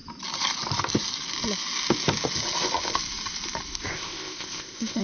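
Sausages sizzling in a hot frying pan, the sizzle starting suddenly about half a second in, with several sharp clicks of a utensil against the pan.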